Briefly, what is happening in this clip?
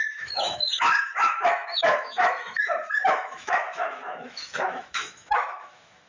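Belgian Malinois barking and yipping almost without pause.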